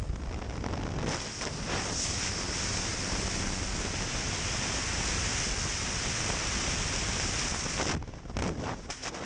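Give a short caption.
Jump-plane cabin noise.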